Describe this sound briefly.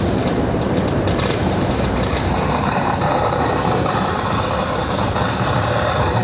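Continuous loud mechanical noise: a steady low rumble with a high hiss over it.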